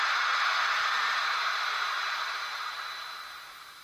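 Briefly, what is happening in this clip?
Sound decoder of an H0 model BR 185 Traxx 2 electric locomotive playing its cooling-fan sound.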